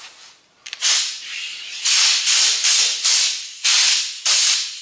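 Compressed-air blow gun fired in short hissing blasts, about one every half second, blowing sanding dust off block-sanded body filler. A click comes about a second in, just before the first blast.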